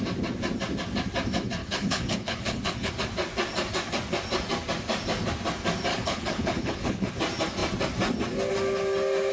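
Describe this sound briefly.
Steam tank locomotive working hard up a grade.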